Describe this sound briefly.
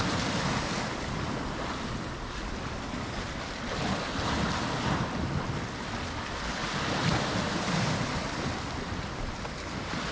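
Sea waves breaking and washing over shoreline rocks.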